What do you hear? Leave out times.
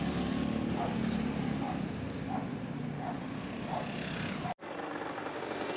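A line of motor scooters riding past on a street, their small engines running together in a steady drone.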